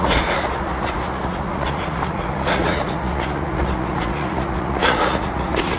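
Rustling and scraping of a body-worn camera rubbing against clothing as the wearer runs, with a few sharper scrapes, over a steady low hum and rumble.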